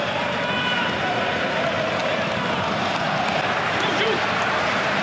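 Football match broadcast ambience: a steady wash of stadium noise with a few faint, distant shouts.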